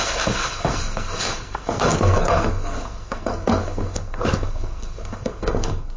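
Packaging of a case of trading-card hobby boxes being handled and unpacked: rustling and crinkling with scattered taps and knocks, the sharpest a few about two seconds in.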